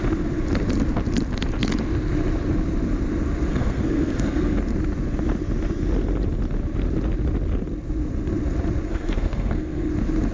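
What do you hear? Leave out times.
Motorcycle running at a steady cruising speed, its engine note holding even with no revving, under heavy wind rumble on the microphone.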